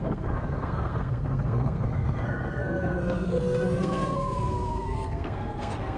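Heavy wind rush on the microphone of a fast-moving motorbike. From about two seconds in, a siren-like tone slides slowly down in pitch and is still sounding at the end.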